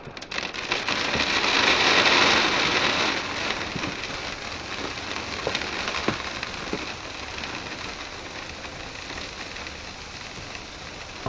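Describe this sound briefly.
Lawn-thickener granules (grass seed mixed with fertilizer pellets) poured from a bag into the plastic hopper of a Scotts Elite broadcast spreader.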